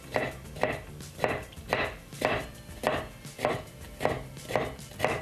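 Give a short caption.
Chef's knife dicing pickles on a wooden cutting board.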